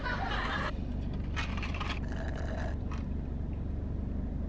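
Car engine idling, heard inside the cabin as a steady low hum. Over it in the first few seconds, two spells of sucking as iced coffee is sipped through a straw.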